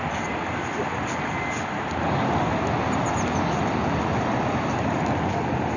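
Steady hum of distant city traffic, a little louder in the middle. A small bird chirps in short runs of three or four quick, high, falling notes about three seconds in and again near the end.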